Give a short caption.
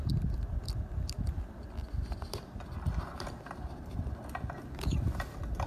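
Metal adjustable watch case opener wrench turning a watch's screw-on steel case back, with scattered small metallic clicks and scrapes over a low handling rumble.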